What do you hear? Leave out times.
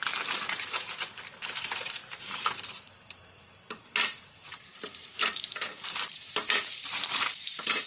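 Frozen crispy dumplings sizzling and crackling as they are laid one by one into hot oil in a small square frying pan on a gas burner.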